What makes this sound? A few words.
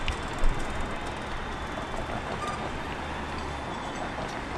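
siren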